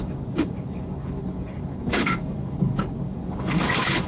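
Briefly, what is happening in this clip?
Light taps and clicks of fingers on a phone's touchscreen.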